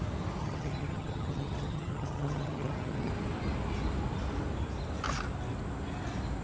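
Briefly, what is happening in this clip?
Ambience of a leafy garden path: a steady low rumble, a thin high steady insect drone, and a few faint bird calls.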